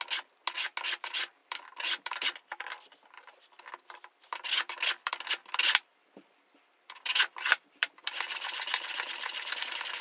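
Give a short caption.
Hand plane shaving wood off a board in a run of rasping strokes.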